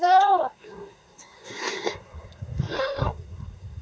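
A child's voice making two short drawn-out calls, each rising and then falling in pitch, with a breathy rush between them and a low wind rumble on the microphone.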